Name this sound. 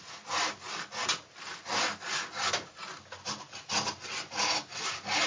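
woodworking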